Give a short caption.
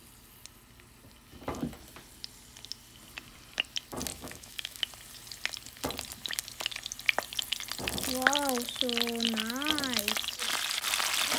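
Cauliflower florets frying in hot oil in a pan.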